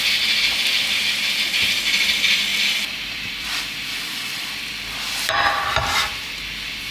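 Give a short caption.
Chive and egg pancake batter sizzling in a frying pan: a steady hiss with a few sharp knocks of a utensil against the pan.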